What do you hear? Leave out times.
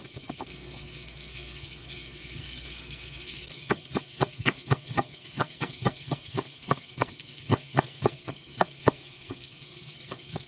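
Chef's knife chopping on a plastic cutting board, cutting through ham, carrot and green onion.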